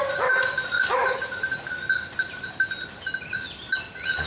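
Hunting dog giving a few short yelping cries in the first second or so, then fainter calls over a steady high ringing.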